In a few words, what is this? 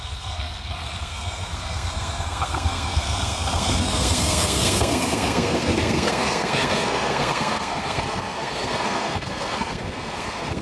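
freight train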